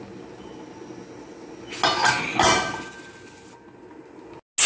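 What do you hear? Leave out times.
Stainless steel pressure cooker releasing steam through its weighted whistle valve.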